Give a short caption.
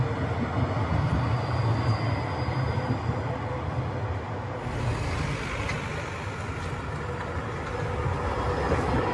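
Low-floor city trams running along street tracks, a low rumble mixed with street traffic.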